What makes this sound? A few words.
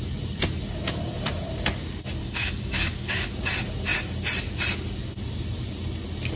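spray can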